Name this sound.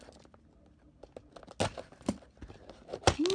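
plastic bag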